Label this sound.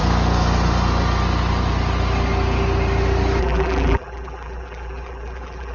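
small engine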